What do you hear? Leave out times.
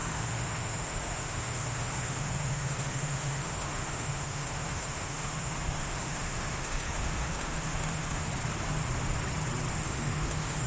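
Steady, high-pitched drone of insects in chorus, with a few faint scattered clicks.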